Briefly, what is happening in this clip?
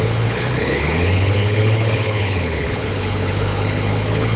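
A warm motorcycle engine idling in neutral with its revs hunting.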